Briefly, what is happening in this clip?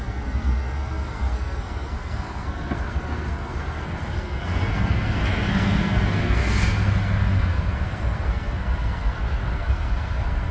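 Fire engine's diesel engine rumbling as the truck pulls away and drives off down the street, with road traffic noise.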